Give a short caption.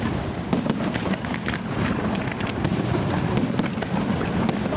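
Aerial fireworks display going off in a dense, unbroken barrage.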